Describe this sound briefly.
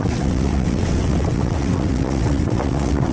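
Motorboat engine running steadily, with wind buffeting the microphone and water washing past the hull.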